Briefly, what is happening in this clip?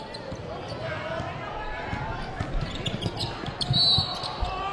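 Basketball being dribbled on a hardwood court, with short scattered bounces and sneaker squeaks over a steady murmur of a crowd in an arena.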